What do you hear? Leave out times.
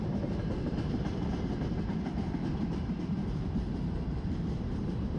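Freight train tank cars rolling past close by at speed: a steady, loud rumble and clatter of steel wheels on the rails.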